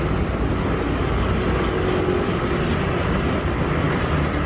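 John Deere farm tractor's diesel engine running steadily under load as it pulls a plough through a tilled field.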